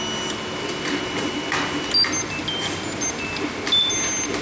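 FDM 3D printer running: its stepper motors whine in short tones that jump from pitch to pitch as the print head moves, over a steady low whir from the machine's fans.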